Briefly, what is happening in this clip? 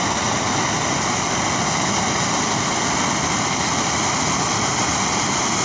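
Handheld gas torch flame burning with a steady hiss as it heats a lump of sodium metal in a spoon to melt it.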